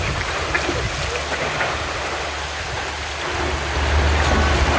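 Mallard ducks quacking faintly now and then over the steady rush of a shallow stream, with a low rumble underneath.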